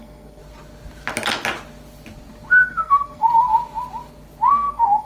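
A man whistling a short, wavering tune that steps down and back up in pitch and ends on a held higher note. A brief rustle comes before it.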